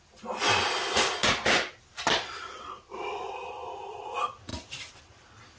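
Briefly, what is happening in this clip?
Forceful breaths and two long hard exhales from a lifter bracing for a one-hand pinch lift of two 50 lb pancake plates, with a few light knocks as his hand sets the grip on the iron plates.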